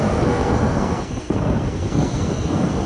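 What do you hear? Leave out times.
Mini-bike engine being ridden hard, its pitch climbing as it revs up and dropping back several times through the lap, under heavy wind rumble on the on-board microphone.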